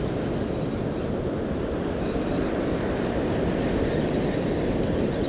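Wind buffeting the microphone over the rush of breaking surf: a steady, rumbling noise.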